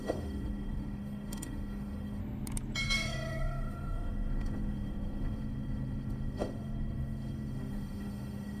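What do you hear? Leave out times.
Kobelco SK250-8 excavator's diesel engine running steadily under working load while the bucket digs mud from a ditch, heard from the cab.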